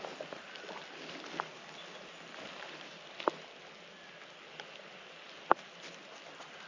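Footsteps crunching through dry bush litter, with a few sharp, irregular twig snaps, the loudest about five and a half seconds in.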